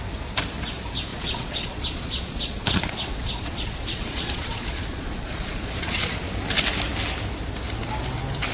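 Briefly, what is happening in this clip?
Leafy citrus branches rustling, with sharp snaps and knocks as fruits are picked by hand and dropped into a plastic basket.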